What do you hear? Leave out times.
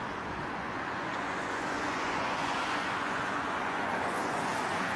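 Road traffic: cars passing on a nearby road, their tyre and engine noise swelling and fading in several long waves.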